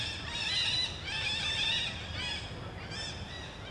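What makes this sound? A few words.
monkey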